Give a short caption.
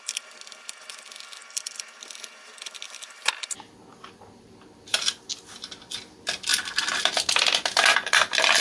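Small screwdriver backing screws out of a handheld oscilloscope's plastic case, with light ticks and scrapes.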